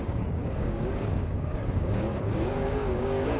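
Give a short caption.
Super Late Model dirt race car's V8 engine at race pace, heard from inside the cockpit. Its pitch rises and falls in waves as it is worked through the laps.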